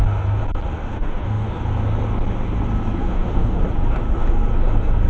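Street ambience while walking beside a road: a steady low rumble on a hand-held camera's microphone, with a car passing close by about four seconds in.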